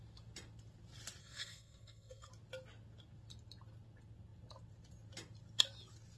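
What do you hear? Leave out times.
Close-up eating sounds: soft chewing and small scattered clicks.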